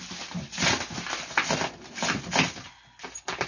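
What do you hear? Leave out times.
Plastic stretch wrap crinkling and tearing as it is pulled and unwound off a cardboard box, in irregular crackling bursts.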